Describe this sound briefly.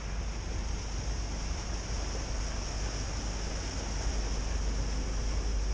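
A car driving through floodwater covering the road.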